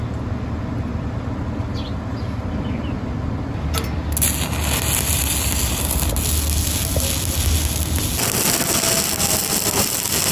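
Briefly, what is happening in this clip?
A steady low rumble.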